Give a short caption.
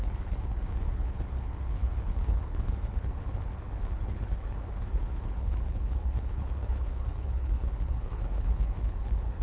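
Steady low rumble of a car driving at highway speed, heard from inside the cabin: engine and tyre road noise without a break.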